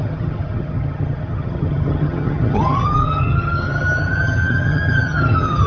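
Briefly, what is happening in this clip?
Fire engine sirens: slow rising-and-falling wails.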